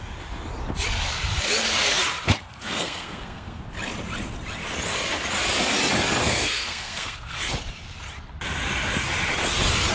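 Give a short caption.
Arrma Fireteam 1/7 RC truck running hard over dirt: its brushless motor and drivetrain whine over the scrabble of tires on loose dirt.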